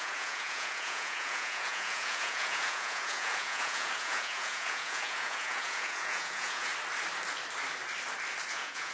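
Audience applauding steadily, thinning to more separate claps and fading away near the end.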